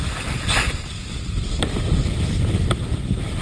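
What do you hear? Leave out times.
Wind rushing over a camera microphone during a fast downhill run on snow.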